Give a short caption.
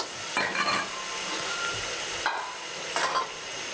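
Steel ladle stirring and scraping a frying tomato and green-chili masala in an aluminium pot.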